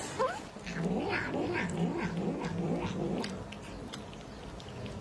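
Grey cat yowling and growling as a finger pokes at its open mouth: a short rising cry, then a wavering, drawn-out yowl for about three seconds that fades away.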